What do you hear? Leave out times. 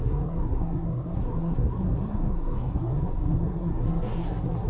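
Steady machinery drone aboard a ship, several constant tones over a low rumble that do not change. A few faint rustles of plastic film come through now and then.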